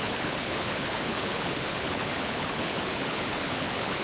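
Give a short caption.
Steady rushing of a waterfall, an even hiss that holds at one level throughout.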